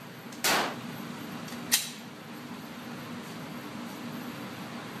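A handgun shot on an indoor shooting range, heard as one fairly loud bang about two thirds of a second in, followed at about two seconds by one sharp click. A steady low hum runs underneath.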